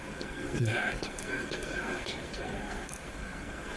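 A man's brief, quiet vocal sound under his breath about a second in, followed by a few light clicks, over faint room tone.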